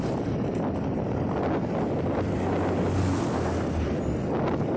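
A moving motorcycle's engine running steadily under wind rushing over the microphone, with a dense hiss throughout.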